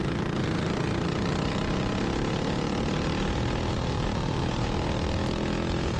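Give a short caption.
Single-cylinder Predator 212 four-stroke kart engine running hard and steady under racing load, heard onboard with a haze of wind and track noise; its pitch wavers slightly as the throttle is worked.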